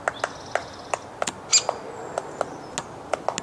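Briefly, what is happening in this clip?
Woodpecker pecking at a tree trunk.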